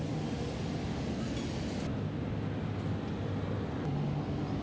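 Steady street traffic noise from passing motorbikes and cars; the upper hiss falls away about two seconds in.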